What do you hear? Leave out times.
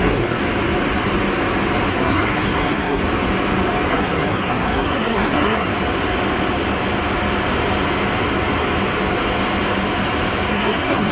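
Boeing 737's twin jet engines running at taxi power as the airliner taxis in to its parking stand.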